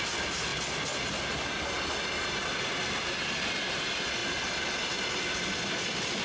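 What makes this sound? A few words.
freight train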